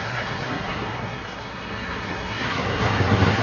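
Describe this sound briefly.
Ocean surf.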